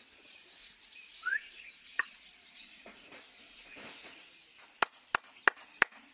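Five sharp hand claps in quick succession, about three a second, clapped to scare birds out of a bamboo clump. Small birds are chirping throughout, which the speaker takes to be bulbuls and sparrows.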